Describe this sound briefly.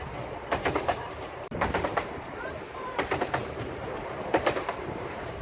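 Narrow-gauge railway carriage running along the track, heard from inside.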